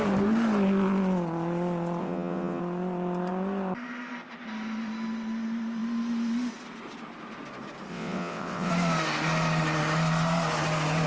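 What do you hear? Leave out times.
Rally cars at full throttle on a snowy gravel stage, passing one at a time. Each engine revs up, drops with a gear change and revs again. Three passes are joined by sudden cuts.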